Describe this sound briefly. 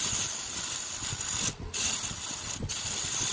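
Wood lathe turning a large wooden cylinder while a gouge cuts it.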